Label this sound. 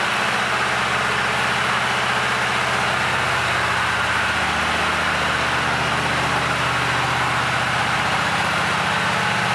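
motorcycle engine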